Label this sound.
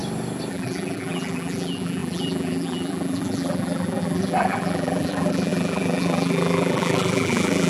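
vehicle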